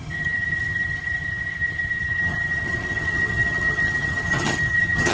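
Tram door-closing warning: a steady high beep held for about five seconds, ended by a loud thud as the doors shut, over the low rumble of the tram.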